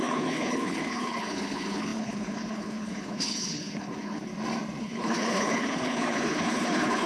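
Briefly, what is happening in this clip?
Simulated truck diesel engine sound from the RC model's sound module, played through its small speakers.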